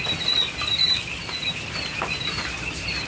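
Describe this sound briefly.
Many day-old quail chicks peeping in a continuous, dense chorus of short high chirps. Scattered light clicks and rattles come from feed being scooped into a plastic feeding tray.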